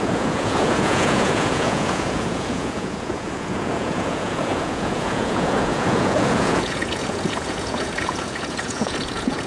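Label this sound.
ocean waves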